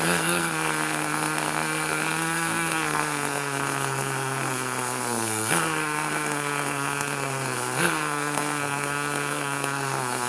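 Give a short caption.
Tamiya 1/10 RC car's small two-stroke nitro glow engine running at idle with the glow igniter still on.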